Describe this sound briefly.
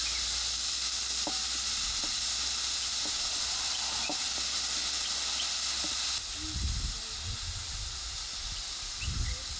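Chopped onions and green peppers sizzling in a black frying pan over a fire.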